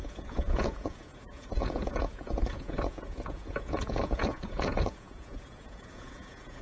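Irregular knocks and rattles as a Yamaha Serow 225 dirt bike jolts over a rough forest dirt track, with a low rumble; the loudest knocks come about half a second in and about four and a half seconds in, with a busy cluster between, then it settles.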